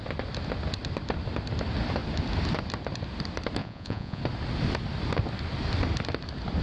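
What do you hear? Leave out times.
Fireworks display: a dense, continuous string of pops and cracks from many small shells bursting, over a steady low rumble.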